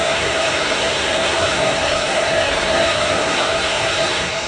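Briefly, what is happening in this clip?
Steady high whine over a rushing hiss from aircraft turbine equipment running on the flight line.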